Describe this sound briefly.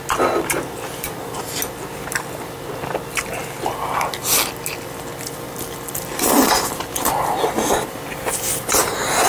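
Close-miked chewing and mouth sounds of a person eating boiled monkfish, irregular and wet, with scattered short clicks.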